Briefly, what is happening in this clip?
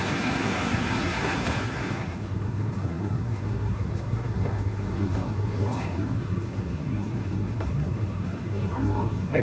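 Electric mixer grinder with a steel jar blending sautéed mushrooms and cream into a puree.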